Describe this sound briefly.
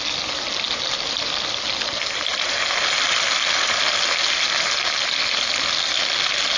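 Pork belly, enoki mushrooms and green pepper sizzling in a hot wok while being stir-fried with wooden chopsticks.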